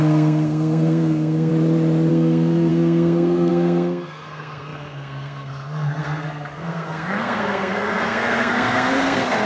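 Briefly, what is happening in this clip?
Rally cars driving hard over a gravel stage, one after another. Their engines rev high, and the pitch drops at each gear change.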